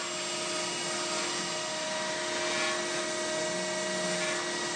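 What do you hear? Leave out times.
CNC router spindle whining steadily as its bit clears the background around raised lettering in a cedar board, over the rush of a dust collector.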